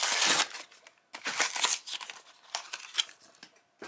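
Cardboard backing card being torn off a plastic blister pack, with the plastic blister crinkling. A loud rip in the first second, a second burst of tearing and crinkling about one and a half seconds in, then smaller crackles.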